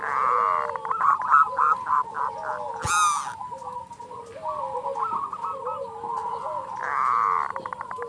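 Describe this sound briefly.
Zebra dove (perkutut) calling: long runs of fast staccato rattling notes, the 'kerot', over a steady series of lower cooing notes, the 'bekur'.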